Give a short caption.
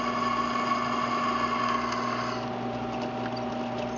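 Bench drill press running, its bit drilling through a 52100 high-carbon steel knife blank: a steady motor hum with a high whine from the cut.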